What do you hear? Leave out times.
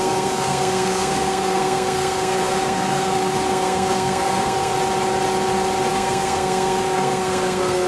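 Weinig Cube 3 automatic four-sided planer running: a steady whine of several held tones over a rushing noise.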